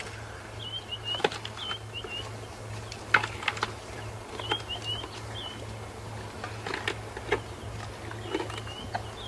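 African elephant chewing a branch, the wood crunching and snapping between her molars in irregular bursts. A bird calls in three short chirping phrases over the chewing.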